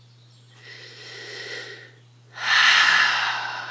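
A woman taking a deep breath: a quiet breath in lasting about a second and a half, then, after a short pause, a louder breath out that fades away slowly.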